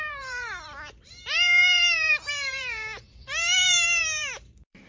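A very young kitten mewing, about four drawn-out high-pitched mews, each rising then falling in pitch.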